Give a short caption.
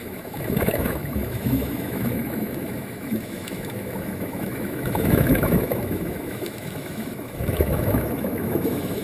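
Muffled underwater noise recorded through a camera's waterproof housing.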